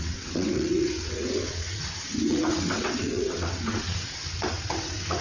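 Wooden spatula stirring and scraping a thick onion-tomato masala in a non-stick frying pan over a light sizzle, with several short scrapes against the pan; the masala is being fried until the oil separates from the spices. Two low cooing calls sound in the background in the first half.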